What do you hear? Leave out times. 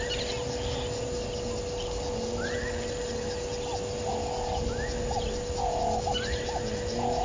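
Several wild birds calling.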